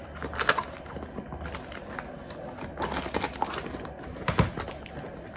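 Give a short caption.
Crinkling and rustling with scattered light clicks as small items and a makeup bag are handled and packed into a handbag.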